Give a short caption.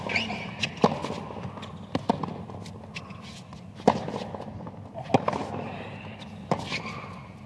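Tennis rally on a hard court.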